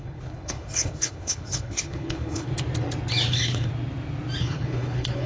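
Rose-ringed parakeet giving a short harsh squawk a little past halfway, with a fainter call about a second later, after a quick string of sharp clicks; a steady low hum runs underneath.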